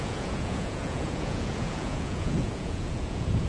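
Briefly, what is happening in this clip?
Steady rush of the Krimml Waterfalls, the Krimmler Ache crashing down a rocky cascade in a dense, unbroken noise of falling water and spray.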